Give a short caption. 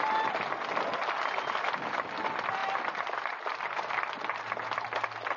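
Crowd applauding.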